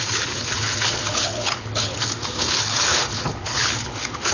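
Aluminium foil crinkling in irregular scrunches as a hand presses a foil-wrapped package down into an air fryer basket, over a low steady hum.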